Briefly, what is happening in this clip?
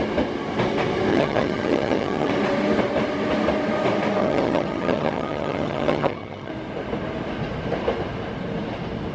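Hankyu 8000-series electric train pulling out and passing close by.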